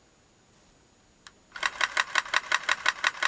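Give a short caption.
Airsoft electric gun firing on full auto.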